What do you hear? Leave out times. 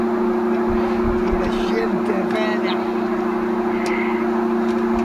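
A steady low two-tone hum, with a few faint scattered clicks.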